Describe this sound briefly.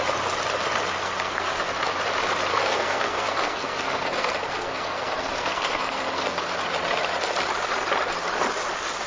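Three RC trucks' tyres rolling through a thick layer of dry fallen leaves: a steady crackling rustle that runs on without a break.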